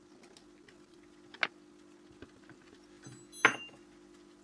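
Small metal tools clicking against the open body of a Canon A-1 film camera during a screwdriver repair. There is a light tap about one and a half seconds in, then a sharper metallic clink with a brief ring about three and a half seconds in, over a faint steady hum.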